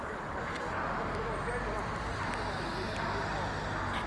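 Street traffic noise with a car's engine running as it turns across close by, a low steady hum, over indistinct chatter of passers-by.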